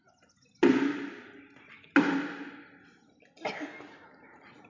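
Three separate sudden noises about a second and a half apart, each sharp at the start and fading within about a second: sounds made one by one for a listening game, for the players to identify by ear.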